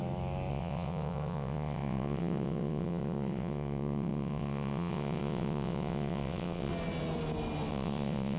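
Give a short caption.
Onboard sound of a 125cc production racing motorcycle's engine at racing speed, its note climbing under acceleration and dropping back with gear changes and braking for corners.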